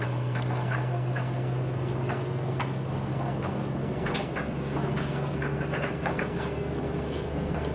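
Inside a Hyundai Super Aero City city bus under way: a steady low engine drone whose note shifts slightly about halfway through, with frequent irregular rattles and knocks from the bus body and fittings.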